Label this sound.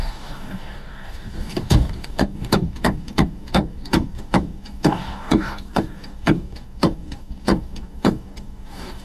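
car indicator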